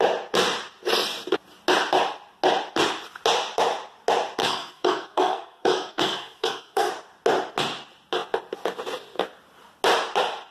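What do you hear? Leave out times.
Tap shoes with metal plates on a wooden floor, repeating the 4-beat tap riff (brush, scuff, dig, toe): quick groups of sharp clicking taps with short breaks between them.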